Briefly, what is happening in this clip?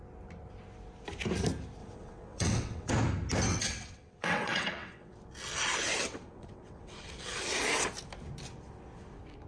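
A steel knife blade cutting through plastic-coated wire against a wooden block.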